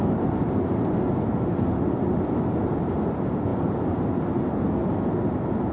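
Steady tyre and road noise from a Nissan Leaf electric car cruising at expressway speed.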